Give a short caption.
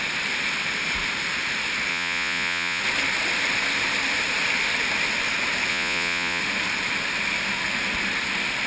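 Underground cave stream rushing down a rocky cascade.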